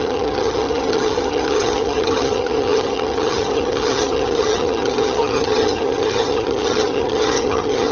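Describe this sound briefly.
Electric spiralizer motor running steadily as its blade shaves a sweet potato into ribbons.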